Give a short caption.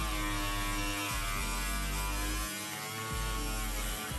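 Angle grinder with a cutoff wheel cutting through two layers of car-body sheet steel. Its steady high whine sags in pitch as the wheel loads up in the cut and picks up again as it frees.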